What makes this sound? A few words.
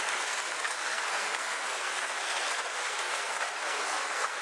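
applause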